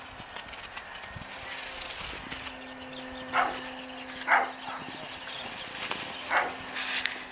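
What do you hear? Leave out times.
A dog barking.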